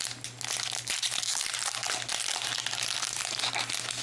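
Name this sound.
foil wrapper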